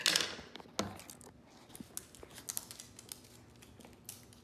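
Crackling and clicking of the plastic wrapping being peeled off an L.O.L. Surprise toy ball. A rustling burst near the start and a knock about a second in, then scattered small crackles.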